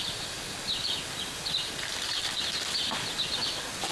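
Birds chirping outdoors: many short, high chirps at irregular intervals over a steady hiss, with a single sharp knock about three seconds in.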